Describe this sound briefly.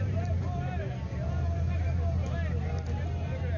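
Engines of a Chevrolet Colorado pickup and a rock buggy running hard at steady high revs as they pull against each other in a tug of war.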